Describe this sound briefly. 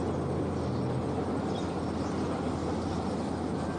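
Steady distant engine rumble with a few short bird chirps over it.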